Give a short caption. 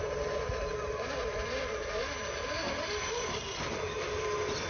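RC rock crawler's electric motor and gear drive whining, the pitch rising and falling as the throttle is worked while it climbs over rusty car body metal.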